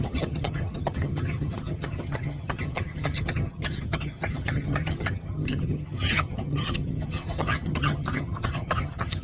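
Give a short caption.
Golden snub-nosed monkey biting and chewing crisp fruit close by, an irregular run of crunching clicks with a few sharper bites, over a steady low rumble.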